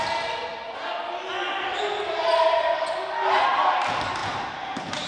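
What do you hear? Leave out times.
Live basketball game sound in a gym: a ball dribbling on the hardwood under indistinct shouts from players and spectators.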